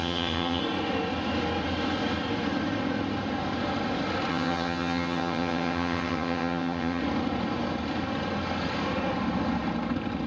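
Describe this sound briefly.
A steady stream of motorcycles riding past at parade pace, many engines running together into one continuous loud sound without a break.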